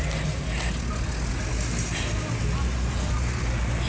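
A vehicle engine running with a low, steady rumble on the street, with voices in the background.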